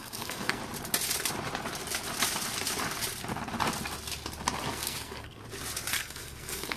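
Dry applewood smoking chips being poured from a plastic bag into a foil-lined baking tray and spread by hand: a steady rustle with many small clicks, and crinkling of the foil and bag.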